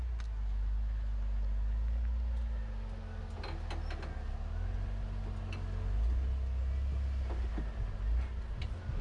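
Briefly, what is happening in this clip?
Jeep driving slowly over a rough dirt and rock trail: a low engine and drivetrain rumble that swells and eases, a steady hum, and scattered knocks and rattles from the rough ground.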